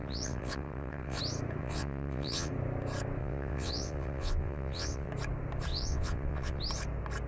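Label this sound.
bird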